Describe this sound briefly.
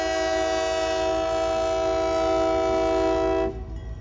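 Diesel locomotive's multi-note air horn sounding for a road crossing: a short blast.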